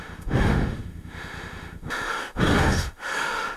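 A person breathing hard and out of breath, with three loud heavy breaths: about half a second in, around two and a half seconds in, and near the end.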